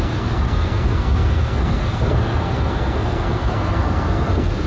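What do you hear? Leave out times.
Steady road noise heard from inside a car cabin at highway speed, with tyres running on wet pavement.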